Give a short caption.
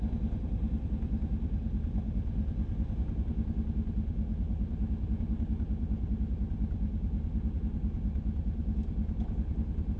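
A quad ATV's engine running steadily at a low, even pace, loud and close, with no revving.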